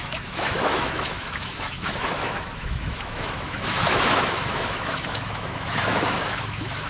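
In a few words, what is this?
ocean waves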